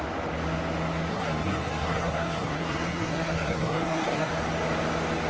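Diesel engine of a truck-mounted mobile crane running steadily, a low even hum, over a wash of outdoor site noise.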